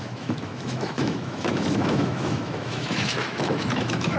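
Running footsteps: quick, uneven footfalls of people sprinting on foot.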